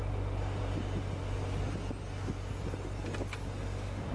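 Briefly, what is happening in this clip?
Ferrari California's power-folding hard top closing: a steady mechanical whirr and hum from the roof mechanism.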